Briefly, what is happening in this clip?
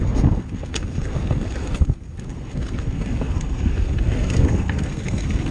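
Commencal Meta AM V4 mountain bike ridden over loose, stony dirt trail: continuous tyre rumble and crunch on gravel, with frequent clicks and knocks from the bike rattling over rocks.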